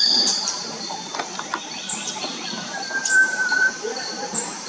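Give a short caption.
Malabar whistling thrush calling.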